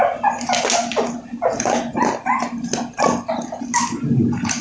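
Three-week-old poodle puppies squeaking and whimpering faintly in many short, high cries, several a second. A short low crunching near the end comes from an adult poodle chewing dry kibble.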